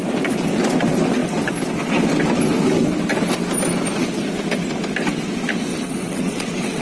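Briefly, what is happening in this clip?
Car cabin noise while driving slowly on a gravel road: a steady engine and tyre rumble, with scattered small ticks and crunches from the gravel.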